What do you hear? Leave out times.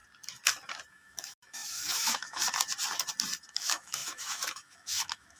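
Sheets of paper rustling and crinkling in short, irregular bursts with small crisp clicks, as a homemade paper blind bag is handled: a paper cutout slid against it and its top pinched and folded.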